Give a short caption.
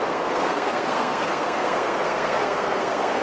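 Steady rush of wind and road noise on a roof-mounted camera's microphone as a car drives along a winding road, an even hiss-like roar with no clear engine note.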